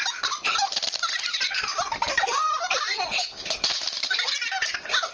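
A baby laughing in a string of high squealing giggles.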